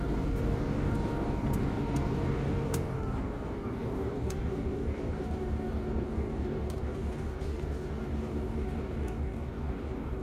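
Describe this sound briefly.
Diesel locomotive's engine running as it moves slowly past, hauling a dead steam locomotive.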